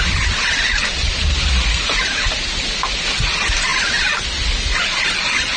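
Scattered short, chirping animal calls, each sliding down in pitch, with a few sharp clicks and a low rumble that fades about four and a half seconds in.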